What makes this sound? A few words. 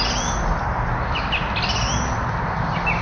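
songbird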